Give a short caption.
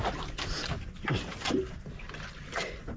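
Longline fishing gear being handled on a wooden outrigger boat: scattered sharp clicks and a few short falling squeaks as the line is pulled from its basin and worked over the side, over a low steady rumble.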